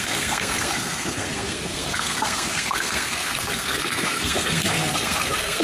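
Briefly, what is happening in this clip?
Water trickling and running over rocks in a small rainforest stream.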